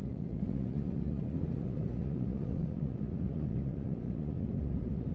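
Jet airliner heard from inside the passenger cabin while it moves on the ground: a steady low rumble of engines and rolling that grows a little louder in the first seconds.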